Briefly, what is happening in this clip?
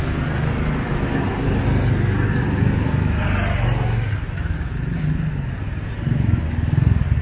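Street traffic.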